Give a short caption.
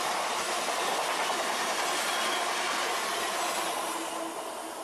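Flat wagons of a long freight train running past at speed.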